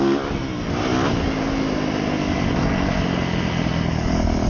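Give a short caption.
Yamaha YZ450F's 450 cc single-cylinder four-stroke engine pulling under load while the dirt bike is ridden, revving up and dropping back again and again as the throttle is worked and gears change.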